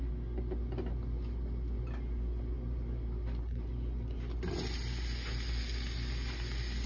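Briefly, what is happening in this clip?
Sliced red onions start sizzling in hot oil in a stainless steel pot.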